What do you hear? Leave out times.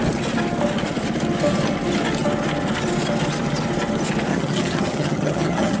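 Briggs & Stratton 144cc single-cylinder four-stroke engine of a homemade truck running steadily while driving.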